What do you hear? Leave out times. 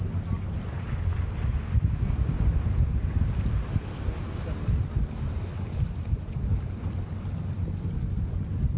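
Wind buffeting the microphone: a loud, gusty low rumble throughout.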